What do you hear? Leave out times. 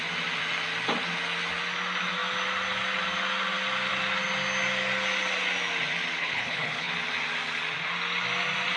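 Electric motor of a small benchtop wood lathe running steadily, a hum under a whine that slowly rises and falls in pitch.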